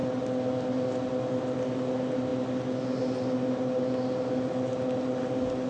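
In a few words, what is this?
hum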